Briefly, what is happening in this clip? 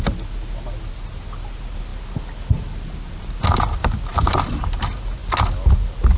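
Water lapping against a fishing boat's hull with a steady low rumble, broken by knocks and clatter of gear and feet on the boat's deck.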